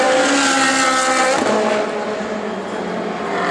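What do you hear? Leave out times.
Several Ferrari 458 Challenge race cars' 4.5-litre V8 engines running hard on track, overlapping, their pitch rising and falling through upshifts and downshifts as they pass and brake for corners.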